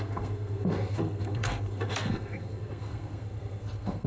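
A door being opened and handled: a few separate knocks and clicks over a low steady hum.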